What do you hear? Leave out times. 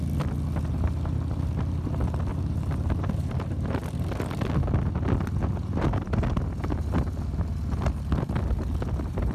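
Motorcycle engine running steadily while riding, with wind buffeting the microphone.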